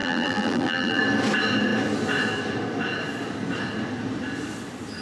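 NJ Transit electric locomotive and its double-deck Multilevel coaches rolling past close by, loudest as the locomotive goes by in the first couple of seconds and then easing as the coaches follow. High-pitched squeals come and go over the rumble of the train.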